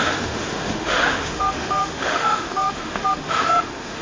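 Mobile phone keypad tones as a number is dialled: a quick string of short two-note beeps starting about one and a half seconds in. Between them are a few short bursts of soft noise.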